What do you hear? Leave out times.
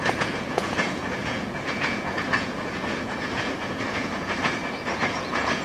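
Freight train boxcar wheels clicking rhythmically over rail joints as the cars roll past.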